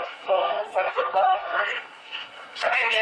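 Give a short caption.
A man talking almost without a break; the words are indistinct.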